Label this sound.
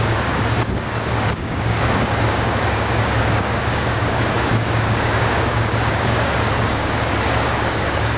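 barge engine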